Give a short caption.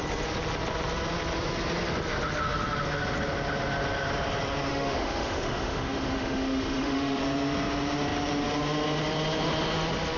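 Two-stroke racing kart engine at full race pace.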